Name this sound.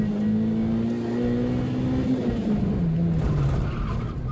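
car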